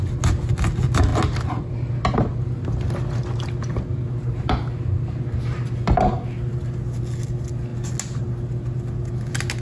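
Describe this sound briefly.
Kitchen knife cutting broccoli florets on a plastic cutting board, with irregular sharp knocks of the blade and stalks on the board.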